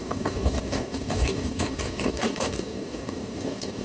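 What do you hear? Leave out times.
Irregular light clicks and taps of hands handling a laptop's plastic base and small tools on a desk, over a faint steady hum.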